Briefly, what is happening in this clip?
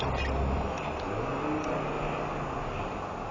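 Road and engine noise inside a truck's cab at highway speed.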